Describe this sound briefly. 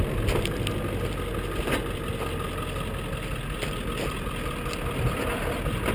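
Dually pickup truck engine idling steadily, with scattered sharp knocks and bumps close by.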